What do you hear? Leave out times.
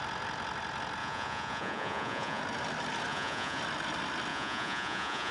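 Four-wheel-drive ute's engine running while driving, a loud steady drone.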